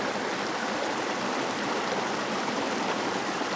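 Creek water running steadily: an even, unbroken rush of flowing water.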